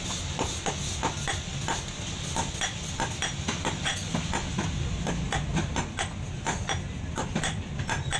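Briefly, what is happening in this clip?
Hammer blows on red-hot leaf-spring steel on a steel post anvil, forging a cleaver blank.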